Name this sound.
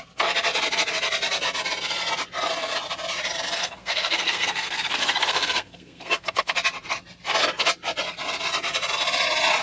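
sandpaper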